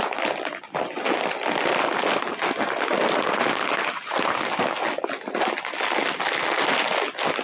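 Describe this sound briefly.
Plastic packaging being torn open and crinkled by hand: irregular bursts of rustling and crackling, broken by short pauses and a few sharp snaps.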